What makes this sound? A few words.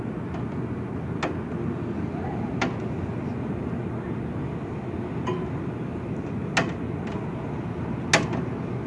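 wind and rain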